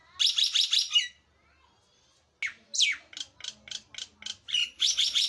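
Caged common myna (jalak nias) calling loudly in bursts of rapid, repeated harsh notes: a short dense burst about half a second in, a falling note followed by a run of spaced notes from the middle, and another dense burst near the end.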